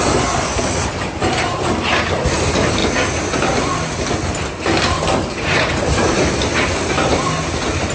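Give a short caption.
Automatic power-cord assembly machine running.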